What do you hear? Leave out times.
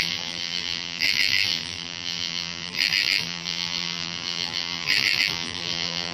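Very loud night chorus of calling insects.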